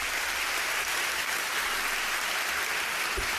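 Audience applauding steadily, with one short low thump about three seconds in.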